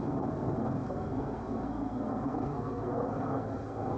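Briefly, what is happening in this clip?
Steady low background rumble with no distinct calls or knocks.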